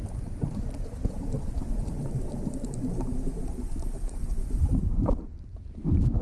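Low, muffled rumble and sloshing of water heard through a camera held under water. About five seconds in it drops away for a second, then returns with a couple of sharp knocks as the camera nears the surface.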